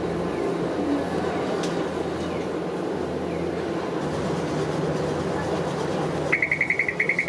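Hiroshima tram running with a steady rumble, and near the end an electric warning bell ringing in two rapid trills, about a dozen strokes a second.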